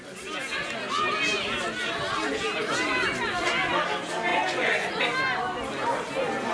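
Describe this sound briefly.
Many overlapping voices of players and onlookers calling and chatting.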